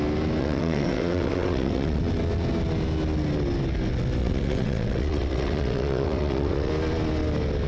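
Sports motorcycle engine heard from an onboard camera at speed on a race track, its revs climbing and dropping again and again through gear changes and corners. Near the end it cuts to a steadier engine note.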